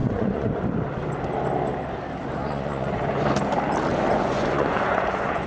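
Royal Navy AgustaWestland Merlin helicopter in flight, banking hard: a steady, loud rotor and turbine sound from its three Rolls-Royce Turbomeca RTM322 turboshafts, swelling a little about three and a half seconds in.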